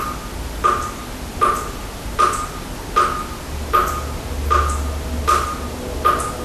Stalingradlaan, Brussels, Belgium - dripping tap
dripping tap, kitchen at Stalingradlaan, saturday morning
(Sony PCM D50)